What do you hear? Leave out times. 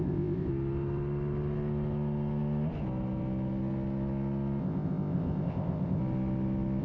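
Sport motorcycle engine heard onboard at speed on a racetrack, its note rising and falling with the throttle and jumping abruptly in pitch several times as gears change, over steady wind noise.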